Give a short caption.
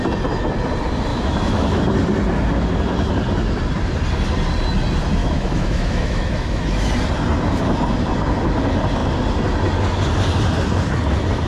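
Freight cars of a CSX manifest train passing close by: a loud, steady rolling noise of steel wheels on the rails.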